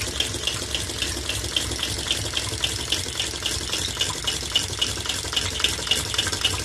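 A vintage Empire toy water pump, belt-driven by a Tarot Stirling engine, pumping water that splashes from its spout into the tray in a steady rhythm of about four pulses a second, with a low hum underneath.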